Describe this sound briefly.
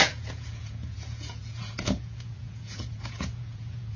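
A tarot deck being shuffled by hand.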